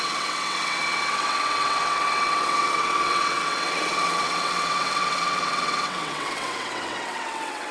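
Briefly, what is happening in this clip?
Scale RC Boeing CH-47 Chinook tandem-rotor model helicopter running on the ground.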